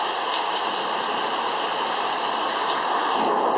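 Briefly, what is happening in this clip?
Steady rain falling.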